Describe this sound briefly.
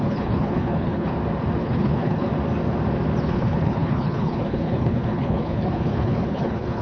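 Steady background hum and noise, with faint short high chirps now and then.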